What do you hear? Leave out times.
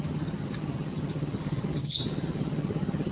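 A motorcycle engine running steadily, growing gradually louder, under a steady high-pitched drone.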